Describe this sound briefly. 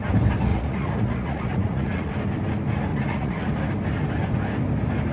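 Cabin noise of a Hino RK8 R260 coach driving on a highway: a steady diesel engine drone under tyre and road rumble, with fine rattling and ticking.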